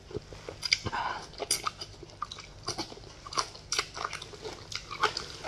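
A person slurping odong noodles and broth from a bowl held to the mouth, with wet sipping and chewing sounds and scattered small mouth clicks.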